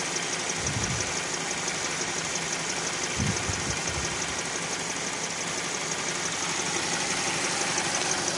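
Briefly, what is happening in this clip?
Ford 2.0L Split Port four-cylinder engine idling steadily, with a fast, even ticking noise running through it; whether the noise comes from inside the engine or from something outside it is not known.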